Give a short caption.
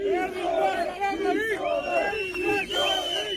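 A crowd of supporters chanting the opposition leader's name together.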